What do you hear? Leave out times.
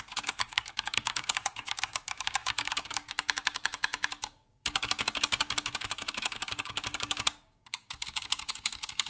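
Fast touch typing on Akko 3068 and 3084 mechanical keyboards with Cherry MX Brown switches and thick PBT keycaps: a dense, even patter of key clacks, broken by a few brief pauses.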